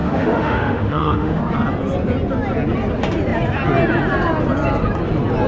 Soundscapes > Urban
Italian Square at Sunday Lunch Time, Piazza del Duomo, Padua, Sunday
This was recorded in Piazza del Duomo in Padova, Italy. This square is enclosed between a church and some houses with porches on the street. It is Sunday after lunch time and people is walking around in the square after eating - chatting and having kids running around. It's a very typical sound for an italian living in Padova, which is a Medival kind of city with many squares :)
cafe, chat, chatter, chatting, field-recording, italian, italy, lunch, padova, padua, people, piazza, restaurant, square, sunday, talking